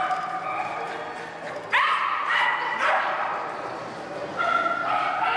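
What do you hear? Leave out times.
A dog barking over and over in short barks with brief pauses between them.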